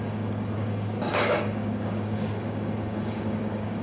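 A steel knife clatters against a stainless steel work table in a brief double knock about one and a half seconds in, over a steady mechanical hum.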